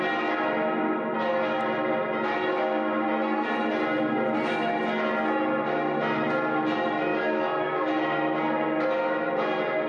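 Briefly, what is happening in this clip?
Several church bells ringing together in a full peal, their strikes overlapping in a dense, continuous clangour at a steady level.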